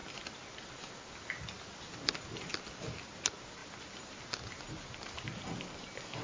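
Maltese puppy chewing dry kibble from her bowl: quiet, irregular crunching with scattered sharp clicks.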